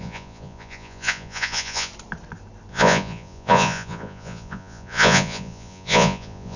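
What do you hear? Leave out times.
Santoku kitchen knife chopping carrot and green pepper on a wooden cutting board: sharp knocks of the blade striking the board, in uneven runs with short pauses.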